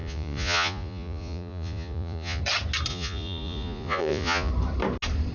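Stainless steel vessels and utensils clinking and knocking several times at irregular intervals, with a brief scrape about half a second in, over a steady low hum.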